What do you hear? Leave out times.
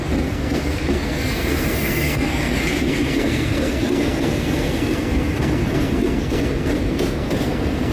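Passenger coaches of a train rolling past, wheels clattering steadily over rail joints.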